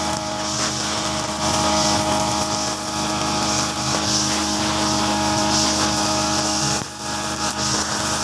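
Mitsubishi TU43 two-stroke brush cutter running at steady high revs, its nylon-line trimmer head cutting grass. A high hiss swells and fades about every second and a half, and the sound dips briefly about seven seconds in.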